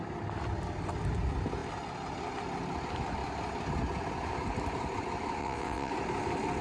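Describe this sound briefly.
2008 Kenworth T300 box truck's diesel engine idling.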